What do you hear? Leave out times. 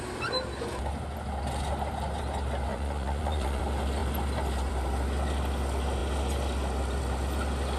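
Heavy diesel engine of earthmoving machinery running steadily, with a few light clanks and squeaks.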